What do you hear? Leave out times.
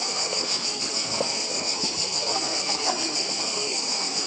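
Cicadas singing in chorus, a steady high-pitched rapid buzzing, over small sea waves lapping and splashing among the pebbles and rocks of the shore.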